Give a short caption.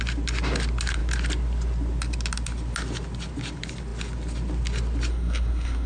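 Small screwdriver backing screws out of the back of an SRV-8 ROV thruster's plastic housing: a scatter of light clicks and ticks from the driver and the handled plastic.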